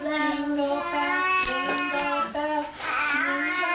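An infant singing in long, held vowel notes, one steady tone after another. A sharp click comes about one and a half seconds in, and near the end a wavering, busier voice takes over.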